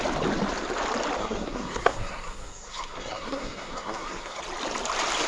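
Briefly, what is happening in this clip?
Trout stream water flowing and splashing in a steady, uneven rush, with a few faint knocks.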